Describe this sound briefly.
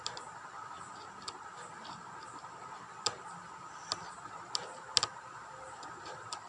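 Aari hook needle punching in and out of fabric stretched taut on an embroidery frame: faint, irregular small clicks and ticks.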